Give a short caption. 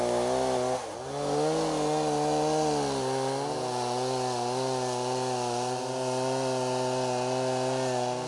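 Two-stroke gas chainsaw cutting into the trunk of a hollow pine tree.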